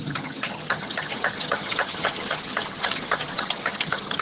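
Applause from a small crowd: many separate hand claps, irregular and distinct rather than blending into a roar.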